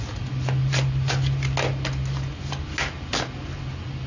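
A deck of tarot cards being shuffled by hand: irregular sharp card snaps and slides, a few each second, thinning out near the end.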